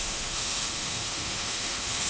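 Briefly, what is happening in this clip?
Sauce-dipped corn tortilla frying in hot fat on a comal griddle, sizzling steadily.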